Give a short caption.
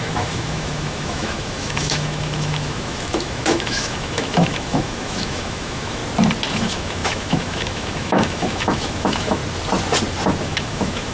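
Irregular light clicks and knocks as a ribbed serpentine drive belt is worked off an alternator pulley by hand.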